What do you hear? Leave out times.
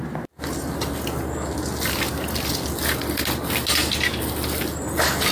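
Dry cut bamboo stems and leaves crackling and crunching underfoot.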